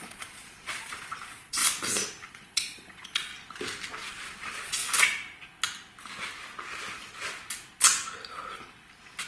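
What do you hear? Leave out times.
Close mouth sounds of eating a frozen Calippo ice lolly: sucking and slurping at the ice and biting into it, with irregular sharp crunches and smacks, a few of them much louder than the rest.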